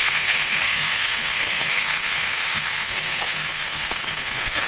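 Diced bitter gourd and potato sizzling steadily in hot oil in a kadai, just after being added to the pan.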